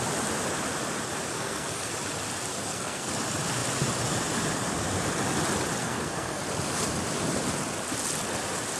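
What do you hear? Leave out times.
Sea waves washing over and around shoreline rocks: a continuous rush of splashing, foaming water that swells and eases.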